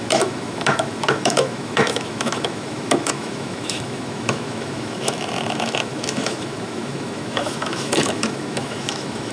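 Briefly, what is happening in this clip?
Small sharp clicks and taps of a loom hook, rubber bands and fingertips working a clear plastic rubber-band loom, as bands are pulled over the pegs and pressed down.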